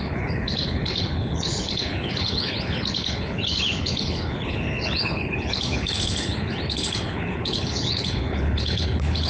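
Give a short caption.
A chorus of wild birds chirping and calling, with many short high-pitched notes overlapping throughout, over a low steady rumble. A few sharp clicks stand out.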